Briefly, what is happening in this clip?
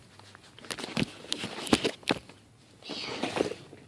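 Handling noise from a phone held close to its microphone: a run of sharp clicks and knocks.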